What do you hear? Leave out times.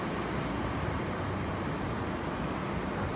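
Steady outdoor background hiss with a few faint, short animal calls scattered through it, and small soft clicks.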